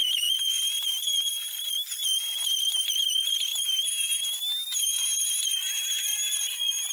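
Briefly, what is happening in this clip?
Electric random orbital sander running on pallet-wood boards with a steady high whine that wavers slightly in pitch.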